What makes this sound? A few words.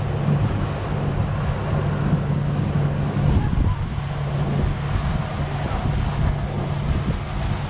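boat engine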